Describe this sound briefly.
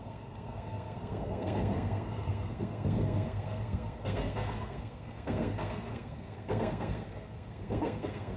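Running noise of a Kintetsu 80000 series Hinotori electric train, heard from inside the passenger cabin: a steady low hum with wheels clacking over rail joints.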